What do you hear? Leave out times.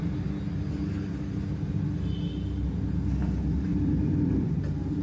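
Electric mixer grinder running steadily with a low rumble and hum as it churns jaggery pieces and grated coconut together.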